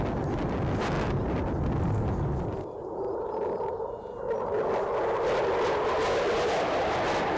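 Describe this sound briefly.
An F-16 fighter jet's engine during a display pass.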